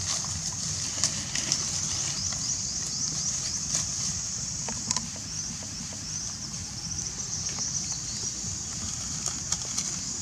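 A steady high-pitched chorus of insects, with a few soft clicks and rustles from dry leaves on the ground.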